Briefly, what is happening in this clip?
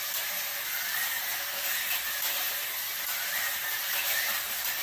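Carrera GO 1:43 slot cars racing around a plastic track.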